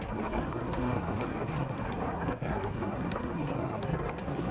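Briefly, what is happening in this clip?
Motorcycle engine running steadily at riding speed, a low hum under heavy wind rush on the microphone.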